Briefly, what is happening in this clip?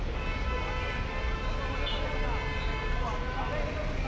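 City street ambience: a steady low traffic rumble with car horns honking now and then, and voices of passers-by chattering.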